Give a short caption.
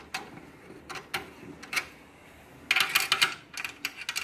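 Metal clicks and rattles from a snare drum's tension rods and hoop as the rods of a slackening drum head are loosened one after another with a drum key.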